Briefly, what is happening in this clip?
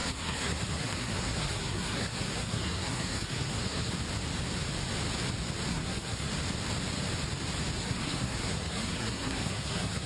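Steady rush of wind over a wing-mounted camera microphone on a glider in flight.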